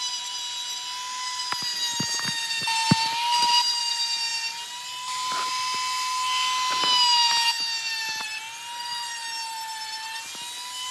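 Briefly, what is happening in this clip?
Handheld rotary tool running at high speed with a steady whine, its pitch dipping again and again as the bit is pressed into a small toy car and rising back as it is eased off.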